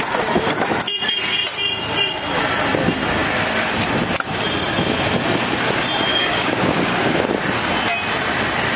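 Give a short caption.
Busy street traffic: a steady din of passing vehicles with horns honking now and then, and people talking in the background.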